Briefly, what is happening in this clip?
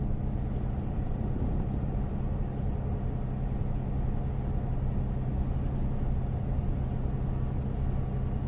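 Inside a MAN Lion's City A20 NL city bus on the move: the engine runs at a steady pitch under constant road and tyre noise.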